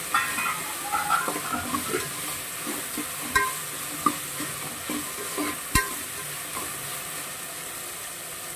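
Diced vegetables (potato, carrot, peas) sautéing in an aluminium pot with a steady sizzle, stirred and scraped with a metal ladle. Two sharp knocks of the ladle against the pot come about three and a half and five and a half seconds in.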